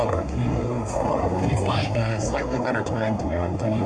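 A person talking over a steady low rumble of skateboard wheels rolling on asphalt.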